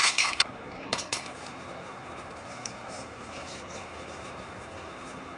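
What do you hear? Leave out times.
A spoon stirring thick banana bread batter in a stainless steel mixing bowl, scraping and clinking against the metal in quick repeated strokes. It comes in two bouts.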